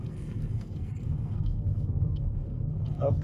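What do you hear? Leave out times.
Inside the cabin of a moving 2017 Suzuki Swift SHVS mild-hybrid hatchback.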